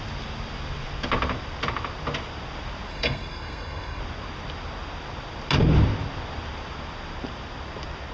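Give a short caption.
A car bonnet slammed shut on a Vauxhall Corsa.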